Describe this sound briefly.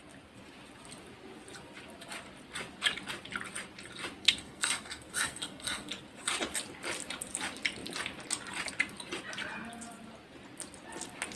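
Close-up eating sounds: fingers squishing and mixing biryani rice with gravy on the plate, along with chewing and sipping, heard as many small wet clicks and smacks.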